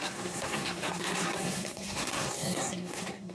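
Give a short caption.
Cordless screwdriver running steadily to drive a saddlebag lid's handle screw back in, with scattered clicks and rattles of the screw and lid.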